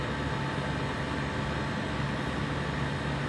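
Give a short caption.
A compressor running steadily, a constant mechanical hum with a low drone and a few fixed higher tones.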